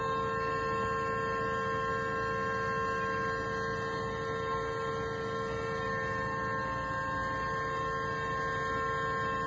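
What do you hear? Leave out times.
Steady machine hum of several held tones at unchanging pitch.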